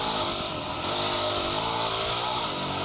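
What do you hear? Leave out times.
Dirt bike engine ridden hard on a trail, its revs rising and falling again and again with the throttle and gear changes, with a steady rushing hiss of wind and engine noise over it.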